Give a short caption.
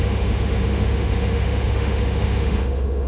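Fisher & Paykel WM1480P front-loading washing machine in its intermediate spin: the drum runs with a low hum and a steady whine.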